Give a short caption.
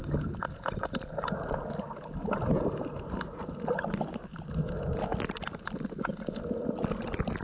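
Muffled water gurgling and sloshing around a camera held underwater, with scattered small clicks and knocks and slow swells in loudness.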